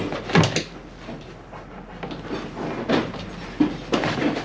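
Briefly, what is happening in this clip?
Microfiber cloth rubbing wax into a fiberglass engine shroud, with a few sharp knocks as the shroud is handled on a plastic bin.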